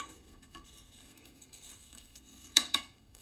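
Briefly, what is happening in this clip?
Suppressor being fitted onto a rifle's quick-detach muzzle adapter to test lockup: a few short metal clicks and scrapes.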